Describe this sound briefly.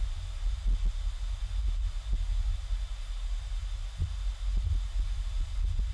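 Steady low rumble of background noise, with a few faint soft knocks.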